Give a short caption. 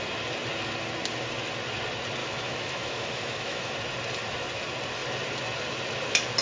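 Sliced mushrooms, leek and onion sizzling steadily in a cast-iron pot over a gas burner, with a few faint ticks.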